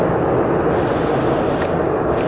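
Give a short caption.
Steady road and engine noise inside a car cabin cruising on a highway.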